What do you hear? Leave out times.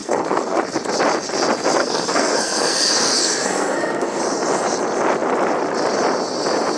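Control-line aerobatic model plane's motor and propeller buzzing as the plane circles on its lines.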